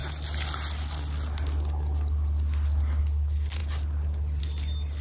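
A steady low rumble, like wind on the microphone, under scattered crackles of dry reeds and stalks and a plastic bag being handled as someone crouches to dig on the ground.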